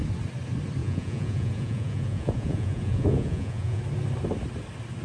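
Strong snowstorm wind buffeting the microphone: a loud, steady low rumble that swells in gusts a few times.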